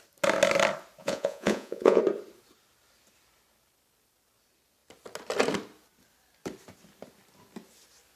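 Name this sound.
handling noise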